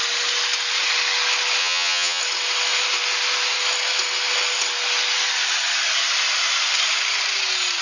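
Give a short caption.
Angle grinder sharpening the rusty edge of a Snapper riding mower's steel blade in place under the deck: a steady motor whine over a harsh grinding hiss.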